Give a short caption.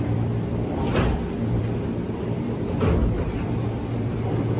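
JR 205-series electric commuter train standing at the platform, its onboard equipment giving a steady hum.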